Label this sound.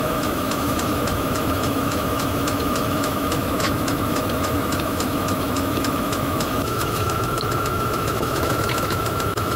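ticking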